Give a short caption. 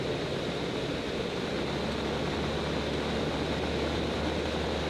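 X-Air Hanuman ultralight's engine and propeller running steadily in cruise, heard from the cockpit as a low drone under a wash of wind noise.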